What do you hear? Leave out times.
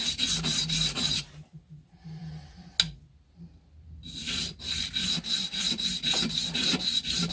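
A small brass part rubbed by hand on red abrasive paper in rapid back-and-forth scraping strokes, easing and deburring its edges. The rubbing goes in two long runs with a short pause between them, after some fainter, brief strokes early on.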